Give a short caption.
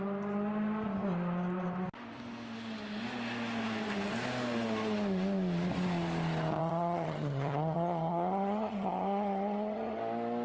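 Rally cars at full speed on a special stage, one after another. Their engines rev up and fall away repeatedly through gear changes and lifts, with tyres squealing and gravel spraying as the cars slide.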